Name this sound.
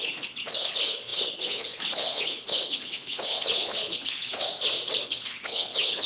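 nunchaku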